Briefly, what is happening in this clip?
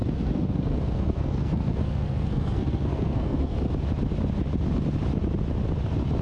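Harley-Davidson Sportster S motorcycle running steadily at road speed, its Revolution Max 1250T V-twin engine holding an even note while wind buffets the microphone.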